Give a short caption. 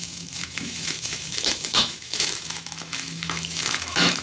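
Clear plastic piping bag crinkling as hands squeeze it, pushing small beads out onto slime in a glass dish.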